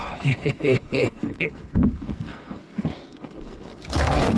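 Handling noises aboard a kayak: a string of short, irregular knocks and clicks, then a louder rustle about four seconds in, with the tail of a brief voiced "oh" at the very start.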